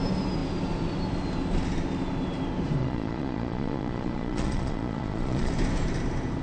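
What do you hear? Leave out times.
MAN NG 323 articulated bus's straight-six diesel idling steadily, with a couple of short knocks and a faint high whine that glides slowly up and down.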